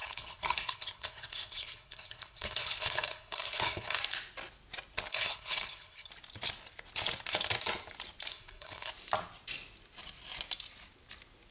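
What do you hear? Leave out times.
Hands handling wires and small parts on a paper-covered board.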